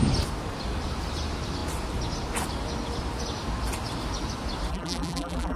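Birds chirping in the trees, many short high calls, over a steady outdoor hiss and low rumble, with a few faint taps.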